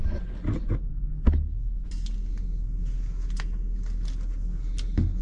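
Crimping pliers closing on solar-cable connector contacts: a few sharp metal clicks spaced out, over a steady low hum.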